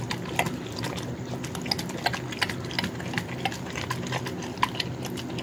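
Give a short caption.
A dog eating soft chicken, noodles, carrot and rice from a plastic bowl: continuous wet chewing, smacking and lapping with many small irregular clicks, over a steady low hum.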